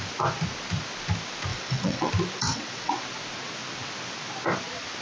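Computer keyboard keys typed in a quick, irregular run of about a dozen faint taps, then a single tap near the end.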